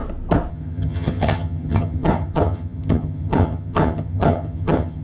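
A baking pan full of cake batter being tapped repeatedly, sharp knocks about two a second, to bring air bubbles in the batter up to burst before baking.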